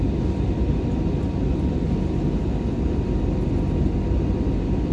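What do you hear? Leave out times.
Steady roar of an airliner cabin in flight: engine and airflow noise with a faint steady hum running through it.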